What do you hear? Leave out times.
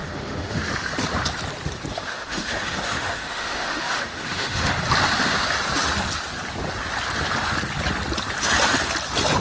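Wind buffeting the microphone over the rush and slosh of sea water along the hull of a small sailing fishing boat at sea.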